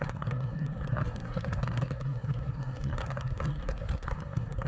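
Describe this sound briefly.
Mountain bike rolling fast down a loose stony trail: a steady low rumble of tyres and frame vibration, with frequent sharp clatters and knocks as it rattles over the stones.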